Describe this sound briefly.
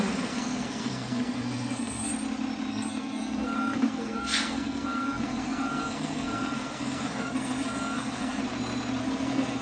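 Automated side-loader garbage truck at work: its diesel engine runs steadily, with several sharp bangs as carts are handled and the engine rising and falling in pitch as it revs and pulls away.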